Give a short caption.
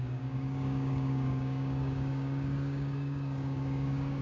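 Polaris Indy snowmobile engine running steadily as the sled travels over snow.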